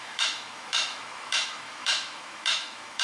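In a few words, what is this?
metronome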